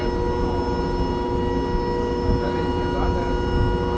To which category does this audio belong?
Soundscapes > Urban